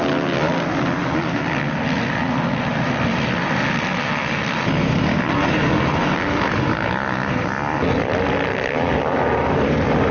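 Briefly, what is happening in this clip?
Many motocross bike engines running hard together as a pack races over the dirt track, the engine note rising and falling with the throttle.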